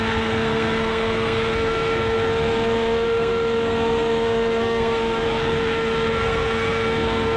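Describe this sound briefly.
Engine and propeller of an RC P-51 model airplane in flight, heard from a camera mounted on the plane: a loud, steady high-pitched drone that holds nearly the same pitch throughout.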